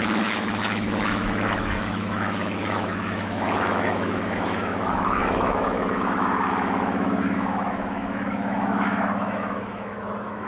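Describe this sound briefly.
Supermarine Spitfire's piston engine and propeller during a low pass.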